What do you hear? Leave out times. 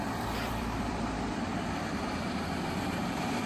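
Fire engine driving past.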